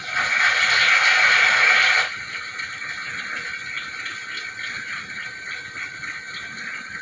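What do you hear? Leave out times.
Audience applause played back through a television's speakers.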